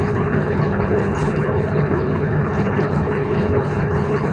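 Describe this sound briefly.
Mercedes-Benz Citaro city bus engine idling, heard from inside the passenger cabin.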